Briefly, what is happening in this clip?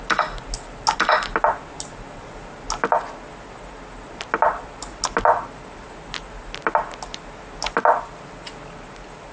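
Sharp clicks of pieces being moved in a fast online chess game.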